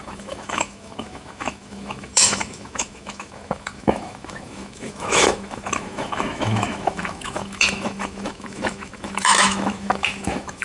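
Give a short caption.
Close-up chewing and eating of stir-fried angled luffa with egg, with about five sharp clicks spread through.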